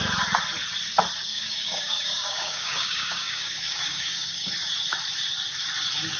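Steady high-pitched hiss of outdoor background noise, broken by a few sharp clicks, the loudest about a second in.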